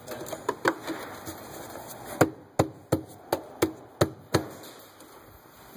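Gloved hands knocking on the plastic breather cover on top of a 6.7 L turbo diesel engine, seating it on its freshly oiled O-rings: a few taps about half a second in, then a run of about seven sharp knocks, roughly three a second.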